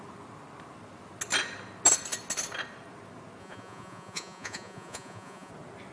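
Metal ladle clinking against a cooking pot while skimming the foam off simmering soup: one clink about one and a half seconds in, a quick run of ringing clinks just after, and a few lighter taps near the end.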